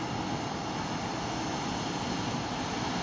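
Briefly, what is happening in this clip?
Jet engines of a regional airliner taxiing at low power, a steady rushing hum with a faint high whine on top.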